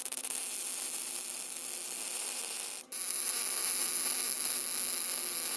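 MIG welder running a bead on steel channel iron, a steady arc noise. The arc breaks off for a moment about halfway through, then starts again.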